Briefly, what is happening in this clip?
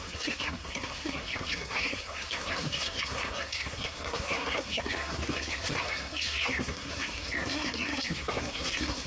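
A flock of young ducks peeping.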